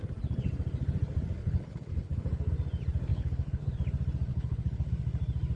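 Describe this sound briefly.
Small motorcycle engine running steadily at low speed with an even, rapid chug.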